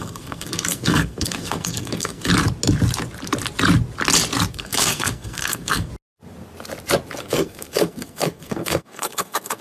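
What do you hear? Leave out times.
Hands squeezing and kneading thick slime, which gives off rapid wet crackling and popping as air pockets burst.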